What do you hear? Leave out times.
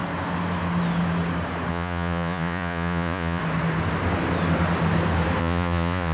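Steady outdoor background noise with a low, steady hum, typical of distant road traffic.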